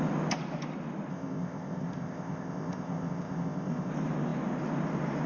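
Steady low rumble of urban traffic noise, with a few short sharp clicks from a brown-eared bulbul's beak pecking at its feed bowl.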